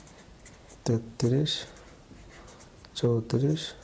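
Marker pen writing numbers on paper, quiet scratching strokes, with a man saying two short words in Bengali, about a second in and about three seconds in. The voice is the loudest sound.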